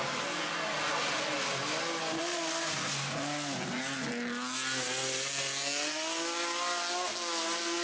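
Rally car engine revving hard through a tight bend: the pitch drops and wobbles about three and a half to four and a half seconds in as it brakes and downshifts, then climbs in steps through the upshifts as it accelerates away.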